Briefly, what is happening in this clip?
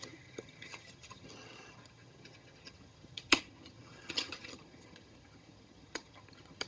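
Paper and sticker sheets being handled on a desk: light rustling and small clicks.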